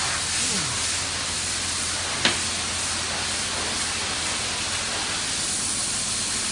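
Pressure washer spraying water: a steady hiss over a low steady hum, with one sharp click about two and a half seconds in.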